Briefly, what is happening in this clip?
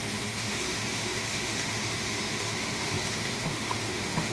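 Onions, garlic, olives and capers frying in oil in a pan, a steady sizzle, as home-canned tomato sauce is poured in from a jar.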